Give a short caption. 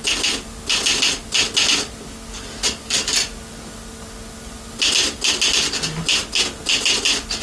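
A typewriter being typed on.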